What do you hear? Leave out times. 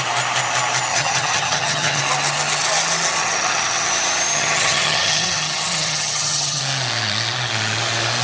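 Open-class pulling tractor's engine at full throttle hauling a weight-transfer sled down the track.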